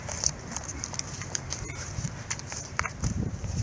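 Hands pressing and smoothing loose potting soil in an aluminium foil tray, making scattered soft crackles and light taps, with a few duller thumps near the end. A low rumble of wind on the microphone runs underneath.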